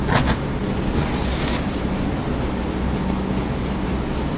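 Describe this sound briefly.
A felting needle stabbed through wool into a burlap backing.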